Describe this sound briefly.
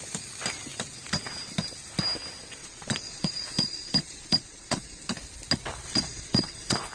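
Metal tent stake being struck into stony ground.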